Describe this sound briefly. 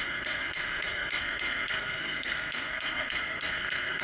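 A generator engine runs steadily.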